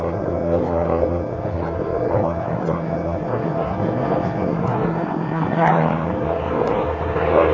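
A steady engine drone with several layered tones and a fast pulsing beat, with a few faint sharp clicks.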